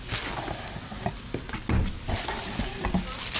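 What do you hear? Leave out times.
Plastic shrink wrap being torn and peeled off a cardboard box, crinkling and crackling unevenly, with a few louder knocks as the box is handled on the table.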